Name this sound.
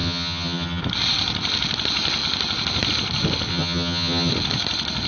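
arc welding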